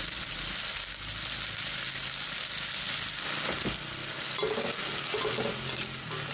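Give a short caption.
Long beans and egg sizzling as they stir-fry in a wok.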